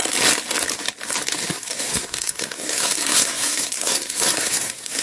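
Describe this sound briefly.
Clear plastic cellophane bags and gift paper crinkling and rustling as packed items are pressed down into a cardboard box.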